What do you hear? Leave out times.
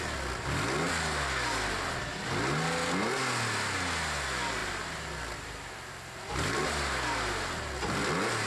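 A 2002 Porsche 911 Carrera's 3.6-litre flat-six is revved several times in two bursts, its pitch climbing and falling with each blip, heard first at the tailpipes.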